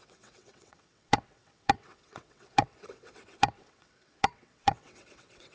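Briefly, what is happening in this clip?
A cleaver chopping goat meat on a wooden tree-stump block.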